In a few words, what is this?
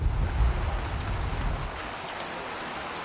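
rain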